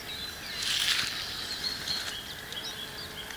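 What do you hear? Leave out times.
Leaves and twigs of a young grafted fruit tree rustling close to the microphone as a hand brushes through them, in a few short bursts.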